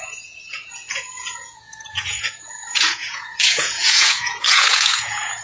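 A rooster crowing at a distance, a faint drawn-out call, with several loud bursts of rustling noise in the second half.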